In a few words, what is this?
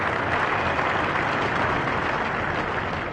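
applause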